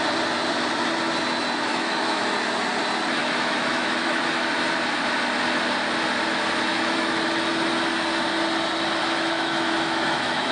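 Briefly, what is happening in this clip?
Claas Jaguar 850 forage harvester running steadily while chopping maize and blowing it into a trailer, a loud, even drone with a held hum.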